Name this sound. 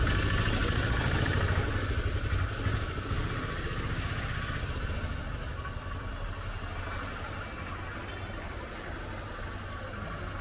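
vehicle engine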